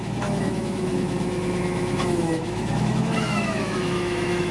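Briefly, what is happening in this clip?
Nissan forklift's engine running, with the hydraulic pump whining as the roll clamp rotates. The pitch shifts several times, with brief rising glides as the hydraulic levers are worked.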